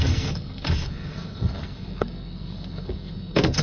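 GMC pickup engine idling quietly, heard from inside the cab as a steady low hum, with a few short knocks and rustles over it.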